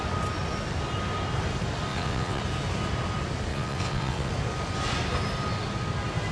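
Steady low outdoor rumble, with a couple of faint thumps as footballs are shot at and saved by diving goalkeepers.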